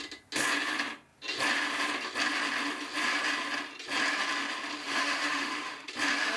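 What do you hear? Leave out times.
Electric mixer-grinder with a small steel jar grinding roasted hemp seeds, tomatoes, garlic, ginger and chillies into a pickle paste. It starts with a couple of short bursts.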